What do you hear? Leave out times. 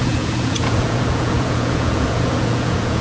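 Steady low hum with a faint noisy rumble, broken by a few faint ticks.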